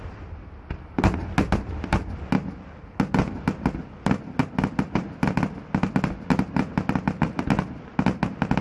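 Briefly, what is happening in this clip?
Fireworks display.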